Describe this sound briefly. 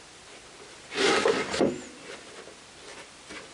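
Bar clamps and timber pieces being handled on a wooden workbench.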